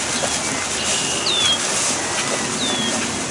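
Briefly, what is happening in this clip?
A bird calling repeatedly.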